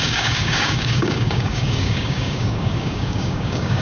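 Bubble wrap crinkling in a few quick rustles during the first second or so as gloved hands pull it off a part, then only a steady low hum.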